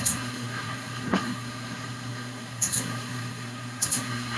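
Computer mouse buttons clicking quietly: short double clicks, each a press and release, come near the start, about three seconds in and about four seconds in. A single louder knock comes about 1.1 seconds in, over a faint steady low hum.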